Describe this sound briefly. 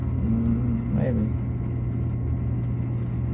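Quarters clinking in a coin pusher arcade machine.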